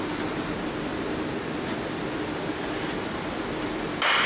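Steady room hiss with a faint low hum, broken about four seconds in by one short burst of noise.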